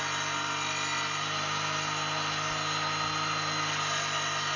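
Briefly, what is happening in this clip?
Homemade belt-driven table saw running steadily while its blade rips a strip off the edge of a wooden board.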